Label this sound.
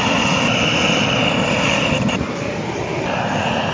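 motor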